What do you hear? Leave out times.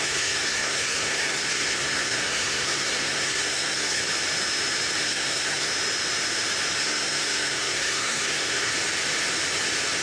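Rolls-Royce Spey turbofan engines of a Hawker Siddeley Nimrod running on the ground: a loud, steady jet rush with a high whine.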